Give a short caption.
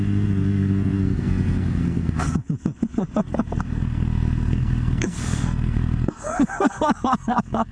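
MV Agusta Brutale motorcycle engine running steadily at a cruise.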